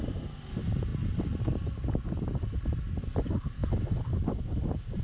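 Wind buffeting the microphone on a boat under way: a loud, low, gusty rumble that rises and falls unevenly.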